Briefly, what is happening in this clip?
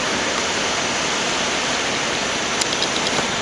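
Steady, even rush of water from a tall waterfall dropping down a cliff face.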